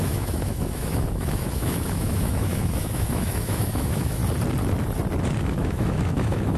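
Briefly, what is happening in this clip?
Honda TMX 125's single-cylinder four-stroke engine running steadily at high revs under way, with heavy wind noise on the microphone.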